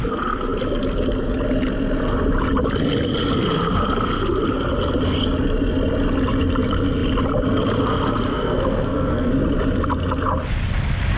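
Underwater sound beneath a sailing catamaran's hull: water rushing and gurgling past the camera, with several steady humming tones running through it. Wind buffeting the microphone and waves are heard briefly at the start and again near the end.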